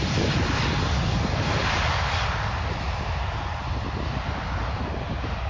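Airliner engines roaring loudly as an aircraft passes the microphone, loudest about one to two seconds in and then slowly easing, over a low wind rumble on the microphone.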